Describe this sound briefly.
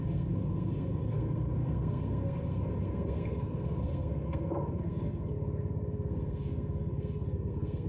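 A heavy cleaver-like knife chopping through tuna flesh onto a cutting block.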